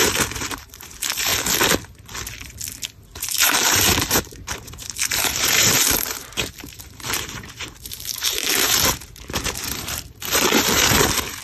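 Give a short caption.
Clinging plastic wrap crinkling and tearing as it is pulled off silicone resin molds.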